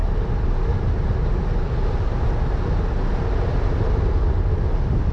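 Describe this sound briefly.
Steady wind buffeting on a handlebar-mounted GoPro Hero 9's microphone over the rumble of road-bike tyres rolling on tarmac, with a few faint ticks from road vibration.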